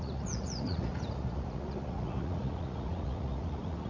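Birds chirping outdoors over a steady low rumble: a few short, falling high chirps about half a second to a second in, then a faint rapid run of high notes later on.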